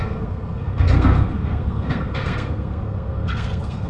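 Telehandler engine running steadily at a low rumble, with a few brief metallic rattles and clanks scattered through.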